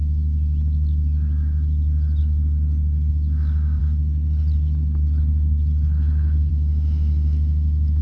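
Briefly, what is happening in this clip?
Steady low drone of the diesel engine of a Vredo VT 4546 self-propelled slurry applicator working across a field at a distance.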